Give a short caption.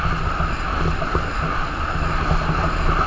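Small wheels of freeline skates rolling steadily over asphalt: a continuous rumbling hiss with scattered small ticks from bumps and grit in the path surface.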